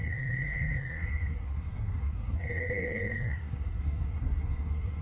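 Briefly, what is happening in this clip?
Forest birds calling.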